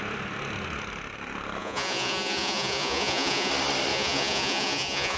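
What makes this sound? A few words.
motorcycle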